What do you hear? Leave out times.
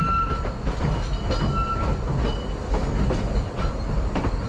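Narrow-gauge steam train carriage running slowly: a steady rumble from the wheels, with frequent clicks and clunks over rail joints and points.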